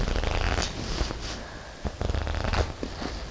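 Playing cards bent and released off the thumb in a slow riffle, a rapid run of soft card-edge clicks, coming in a few short runs.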